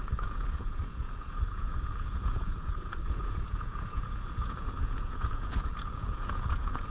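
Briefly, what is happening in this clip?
Mountain bike rolling along dirt singletrack: rumbling tyre and wind noise on the microphone, with a steady high hum and a few faint clicks and rattles from the bike.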